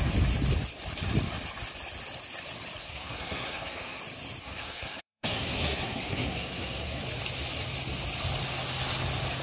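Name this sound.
wind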